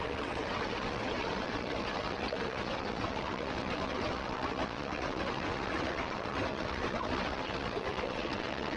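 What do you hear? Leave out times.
Shallow rocky creek running and trickling steadily between boulders.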